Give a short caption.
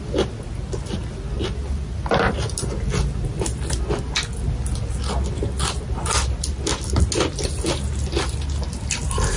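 Close-up chewing and crunching of fresh raw coriander leaves and stems.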